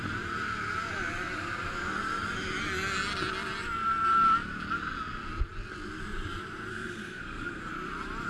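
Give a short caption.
Motocross bike engine heard onboard, revving up and down through the gears at race pace, with steady wind and rattle noise over the camera and a few sharp knocks.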